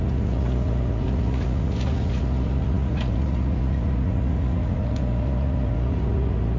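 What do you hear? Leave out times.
Hitachi mini excavator's diesel engine running steadily under load, with a hydraulic whine that comes and goes as the bucket and thumb work.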